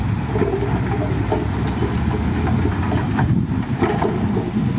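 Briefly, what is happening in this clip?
Caterpillar 312C hydraulic excavator's diesel engine running steadily under load, with occasional sharp knocks and clanks from its work.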